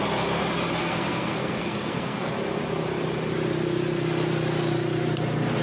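An engine running steadily with a low hum, a little louder in the second half, cutting off suddenly near the end.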